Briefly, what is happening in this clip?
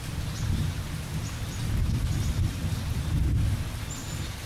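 Steady rain with rolling thunder.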